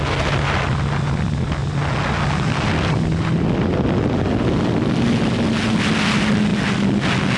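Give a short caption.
Kawasaki ZX-14R's inline-four engine running at speed under heavy wind noise on the microphone.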